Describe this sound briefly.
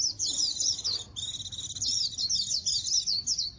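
Caged white-eye singing.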